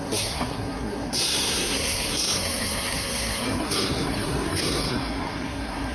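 Automatic meal box packing machine running with a steady hum, broken by about five short, sharp hisses roughly a second apart, typical of its pneumatic cylinders venting air as the manipulator cycles.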